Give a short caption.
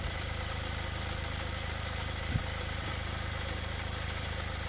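Smart car's small engine idling steadily at the tailpipe while its exhaust smokes heavily.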